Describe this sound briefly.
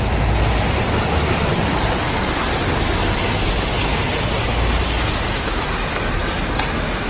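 Rushing water pouring down a drop in a concrete irrigation channel.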